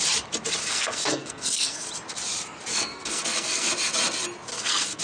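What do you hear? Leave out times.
Stiff-bristled hand brush scrubbing and sweeping the sheet-metal panels and floor inside a furnace cabinet: an irregular rasping scratch with frequent short knocks.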